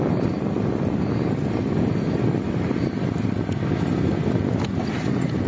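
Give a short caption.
Steady rumble of a car driving slowly along an unpaved dirt road, with road and wind noise heard from inside the vehicle.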